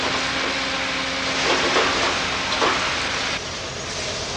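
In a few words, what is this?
excavator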